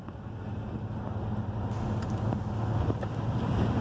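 A van driving at highway speed, heard from inside the cab: steady low road and engine rumble that rises gradually in level.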